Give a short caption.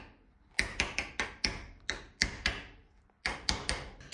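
Hammer tapping a nylon block laid over a thin lip seal, driving the seal into a Toyota Land Cruiser front wheel hub.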